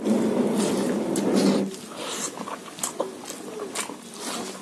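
Close-miked eating sounds: for about two seconds, a wet squishing as rice and fish curry are mixed by hand, then scattered soft chewing and lip clicks.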